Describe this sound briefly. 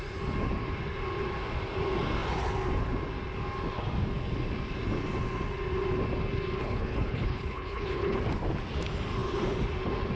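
Trek Powerfly 4 e-bike riding along a wet road: steady tyre and wind noise with a constant whine from the motor, and an occasional knock from the bike.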